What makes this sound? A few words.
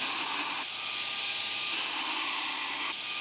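belt grinder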